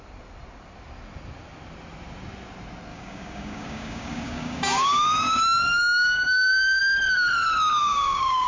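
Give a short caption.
Fire engine pulling out on a call: its engine noise builds.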